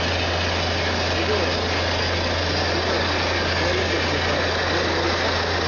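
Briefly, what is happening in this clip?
Truck-mounted borewell drilling rig's engine running steadily and loud.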